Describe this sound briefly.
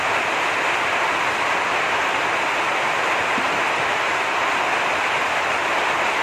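Heavy rain falling, a steady even hiss with no breaks.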